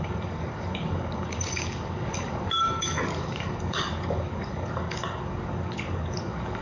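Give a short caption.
A metal fork clinking against a ceramic bowl of mac and cheese while eating.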